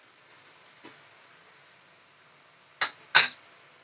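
A plate knocking twice on a hard surface near the end, two sharp clacks about a third of a second apart, after a fainter knock about a second in.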